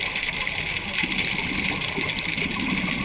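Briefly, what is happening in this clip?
Underwater ambience recorded by a camera in a waterproof housing: a steady hiss.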